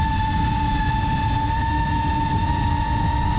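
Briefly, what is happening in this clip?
FPV quadcopter's brushless motors and propellers holding a steady high whine that creeps slightly up in pitch, over a low rush of wind noise.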